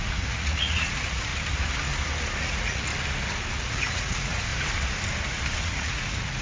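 Baby monkeys eating soft, wet food from a plastic bowl: faint crackly smacking and slurping, with two brief high chirps about six seconds apart.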